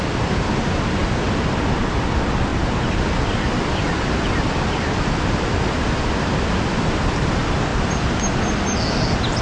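Steady rush of creek water spilling over a dam, with a few faint high chirps near the end.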